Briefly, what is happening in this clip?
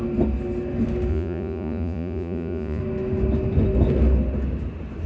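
Class 334 electric multiple unit's traction motors whining at a steady pitch, heard from inside the carriage over the low rumble of the wheels. Occasional knocks come as the wheels cross pointwork.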